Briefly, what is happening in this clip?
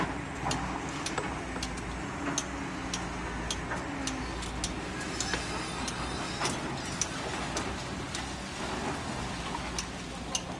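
Excavator's diesel engine running steadily while sand and stones pour from its bucket through a metal screen into a dump truck's bed.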